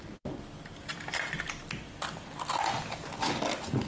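Crisp, irregular crunching of a person chewing sugar-frosted purple sweets, close to the microphone; it grows denser and louder from about a second in.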